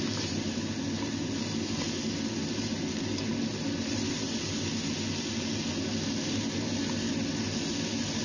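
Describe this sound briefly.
Julienned squash sizzling in hot oil and spice paste in a pan while being stirred and tossed with a silicone spatula.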